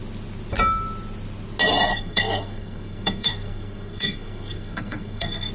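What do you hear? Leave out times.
Metal spoon clinking and knocking against a glass jar while scooping tomatoes out of their liquid, in irregular taps and clinks.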